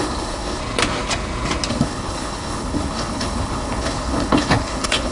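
A few faint, sharp clicks and ticks, scattered unevenly over quiet room tone, with the two loudest near the end.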